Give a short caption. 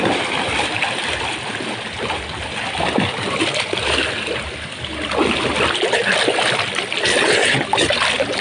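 Water pouring from fountain spouts into a pool, a steady rushing splatter.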